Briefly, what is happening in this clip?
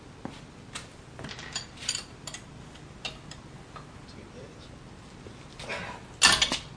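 Scattered metallic clinks and knocks of hand tools and parts on metal and concrete while working on a Jeep front hub.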